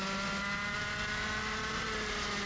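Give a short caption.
Rotax Max Junior 125cc single-cylinder two-stroke kart engine at racing speed, its note climbing through the revs on each straight and dropping away as the driver lifts and brakes for corners.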